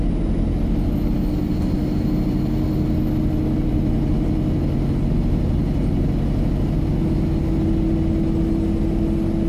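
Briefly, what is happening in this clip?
Alexander Dennis Enviro 200 MMC single-deck bus heard from inside the passenger cabin while it drives: the diesel engine runs under steady road and body noise. The engine note shifts a little in pitch as the bus changes speed.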